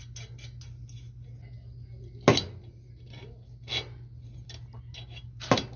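Steel tools and hardware clinking as a bolt and nut on the cart's handle bracket are held with pliers and turned with an adjustable wrench: scattered sharp metallic clicks, the loudest about two and a half seconds in and another near the end, over a low steady hum.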